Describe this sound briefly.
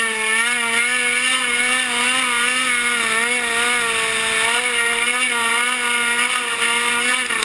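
Snowmobile engine running at speed, its pitch wavering up and down with the throttle.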